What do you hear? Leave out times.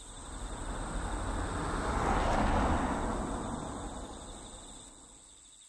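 A vehicle drives past.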